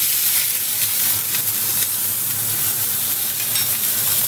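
Beef tenderloin steaks sizzling steadily as they sear in a hot stainless steel frying pan with a little oil, with faint crackles through the hiss. A low steady hum runs underneath.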